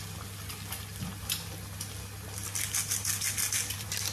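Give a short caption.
Eggs frying in butter in a frying pan: a steady sizzle with dense crackling spits.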